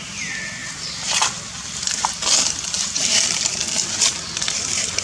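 A baby long-tailed macaque gives a short falling squeak about half a second in. A handful of brief dry crackling, scraping sounds follow, the loudest about one and a half seconds in.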